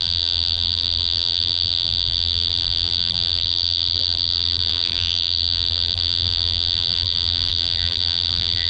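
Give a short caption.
Forest insects droning in a continuous high-pitched chorus, with a few brief bird chirps here and there and a low rumble underneath.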